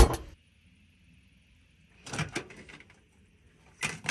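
Microwave door opening and stacked plastic food containers falling out, clattering onto the floor in a quick run of knocks about four seconds in. There is one sharp knock right at the start.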